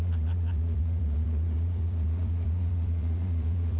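Boat engine running steadily at cruising speed under way, heard from inside the wheelhouse as a loud, even low drone.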